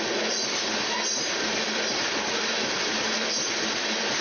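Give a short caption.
Freight train of aggregate hopper cars rolling past: a steady rumble and clatter of steel wheels on the rails.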